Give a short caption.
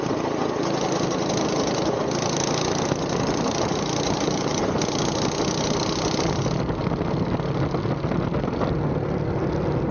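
Go-kart engine running steadily while lapping a track, heard from on board the kart.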